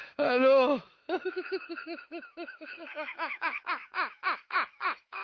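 A person laughing hard: a long run of short, rhythmic 'ha' bursts, about three a second, each dropping in pitch, ending in a held high note.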